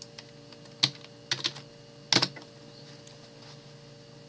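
Computer keyboard being typed on: a handful of sharp key clicks, grouped between about one and two and a half seconds in, with a few fainter ticks, over a faint steady hum.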